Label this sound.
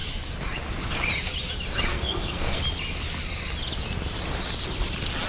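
rustling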